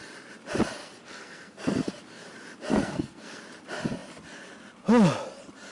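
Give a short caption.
A mountain biker's heavy, wheezing breathing from the effort of pedalling uphill.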